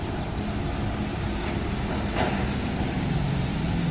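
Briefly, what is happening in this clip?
Heavy road-repair machinery engines running steadily.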